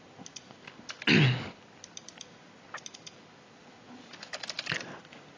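Computer keyboard being typed on in short bursts of a few quick keystrokes, with a brief louder noise about a second in.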